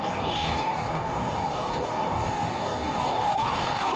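Water sloshing and splashing at a bass boat's bow as a hooked fish is reeled in, growing louder toward the end, over a faint steady hum.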